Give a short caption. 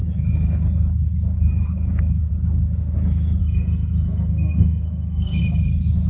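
Outdoor ambience.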